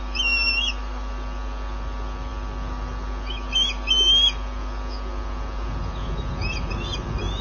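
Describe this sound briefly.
Osprey calling on the nest.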